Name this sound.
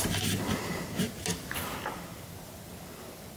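clicks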